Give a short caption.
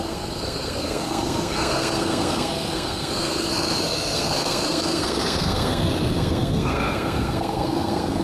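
Holy Stone HS110D toy quadcopter's motors and propellers whining as it struggles to hold a hover in strong wind, the pitch wavering up and down.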